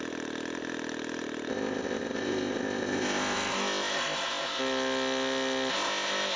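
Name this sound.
model engine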